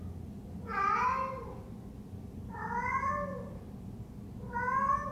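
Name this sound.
cat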